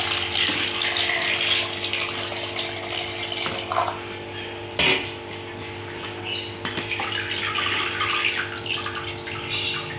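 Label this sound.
pouring liquid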